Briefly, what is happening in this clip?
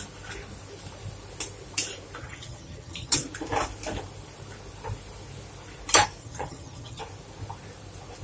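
Metal skimmer ladle clinking and knocking against a metal kadai of frying oil: about half a dozen sharp clinks spread out.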